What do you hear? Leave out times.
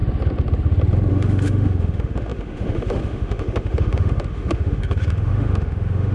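Honda motor scooter's small engine running while ridden slowly over a rough track, its note swelling and easing in turns with the throttle. Frequent sharp knocks and rattles ride over it as the scooter bumps along.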